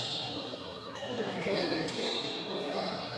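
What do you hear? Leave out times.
Badminton doubles rally in a large, echoing sports hall: rackets striking the shuttlecock and players moving on the court, mixed with people's voices.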